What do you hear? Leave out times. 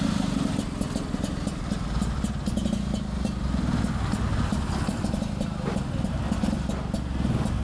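Vintage Vespa VBC Super's single-cylinder two-stroke engine running at a steady idle.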